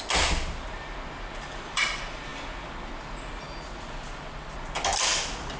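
Front door and its Yale Luna Pro push-pull smart lock at work. A sharp knock comes just after the start, a lighter click at about two seconds, and a louder, longer mechanical sound about five seconds in.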